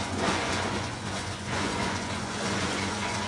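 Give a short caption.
Jinhengli PC 5065 plastic crusher running with a steady motor hum.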